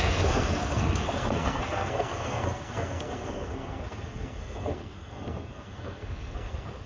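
Ford Territory SUV driving away on a dirt track, its engine and tyres on the loose surface fading steadily as it goes, with wind rumbling on the microphone.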